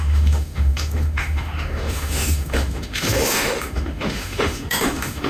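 Chopsticks clicking and scraping against noodle bowls at a meal of spicy mixed noodles, with one loud slurp of noodles about three seconds in.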